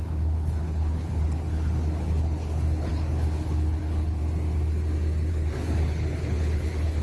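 Steady, loud low rumble under a noisy hiss.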